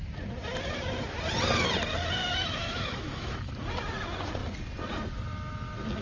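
Electric motor and geared drivetrain of an RC rock crawler whining as it climbs over rocks, the pitch rising and falling with the throttle, over a thin steady high whine.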